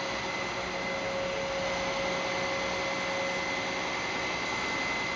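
Magirus aerial ladder truck running steadily with its ladder extended, a constant engine drone with a steady whine held over it.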